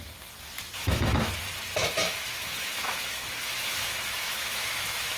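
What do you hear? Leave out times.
Shrimp and halved cherry tomatoes sizzling in oil in a nonstick frying pan.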